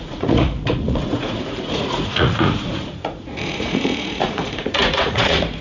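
Small clicks, knocks and rustling as a door's metal lever handle and latch are worked, with the loudest knocks about two seconds in and again near the end.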